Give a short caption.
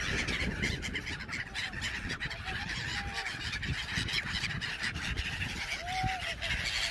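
A large flock of gulls calling over one another, with many overlapping calls and a few short separate notes, over a steady low rumble.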